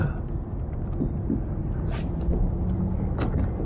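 Wind rumbling on the microphone, with a few faint knocks and a brief high hiss about two seconds in.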